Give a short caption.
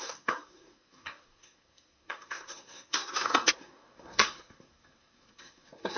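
Short wooden pieces of broom handle knocking and clacking against one another and on a tabletop as they are slid onto a threaded metal rod: scattered, irregular knocks and clicks.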